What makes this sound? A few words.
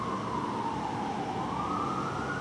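siren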